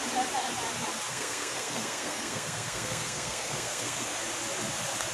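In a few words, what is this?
dog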